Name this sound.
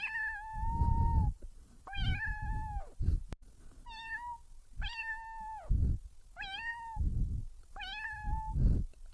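cat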